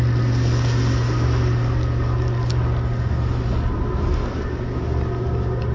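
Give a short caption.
A boat's engine running steadily, a low even hum.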